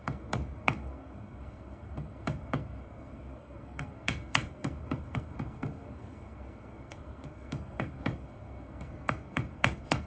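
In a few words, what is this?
hammer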